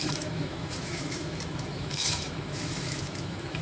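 Three sharp clicks and clinks of a steel mixer-grinder jar and its lid being handled, one at the start, one about two seconds in and one near the end, over a faint steady low hum.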